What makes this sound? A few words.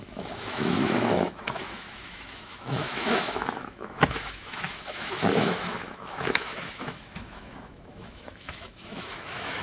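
sponge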